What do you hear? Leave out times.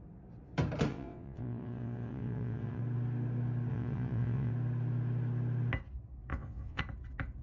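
Dial-operated microwave oven: a plastic container set inside and the door handled with sharp clicks and knocks.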